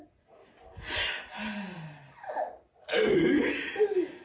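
A baby laughing in breathy bursts while being lifted up in the air, the loudest burst about three seconds in, with a man's low voice sliding down in pitch in between.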